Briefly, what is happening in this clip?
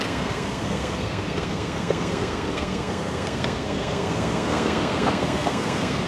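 Steady rain falling: a continuous hiss with scattered faint drop ticks.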